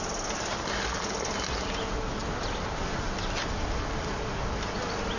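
Russian honey bees buzzing in a steady hum around a comb frame lifted out of the hive, over a low rumble, with a few faint clicks.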